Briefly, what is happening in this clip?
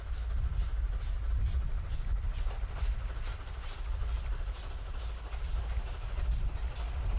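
Small steam tram engine hauling a train of passenger coaches.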